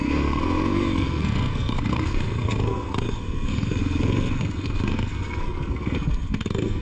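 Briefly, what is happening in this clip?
Trail motorcycle engine running on a dirt ride, its note rising and falling with the throttle, with clattering and knocks from the bike over rough ground.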